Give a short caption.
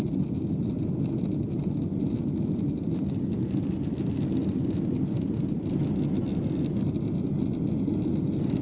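Cabin noise of a Boeing 777-300ER rolling along the ground: a steady low rumble from its GE90 engines and wheels.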